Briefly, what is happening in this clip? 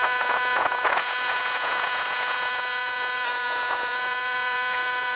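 A steady electric motor buzz at an unchanging pitch.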